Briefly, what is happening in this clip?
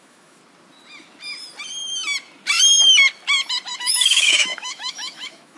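A flock of gulls calling.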